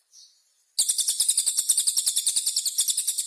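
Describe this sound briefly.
Brown cililin (a caged songbird) singing in harsh, sharp rapid-fire bursts of high-pitched notes.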